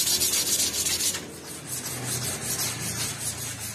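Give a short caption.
Sandpaper rubbing quickly back and forth along a round wooden axe handle, hand-sanding it smooth in rapid, even strokes.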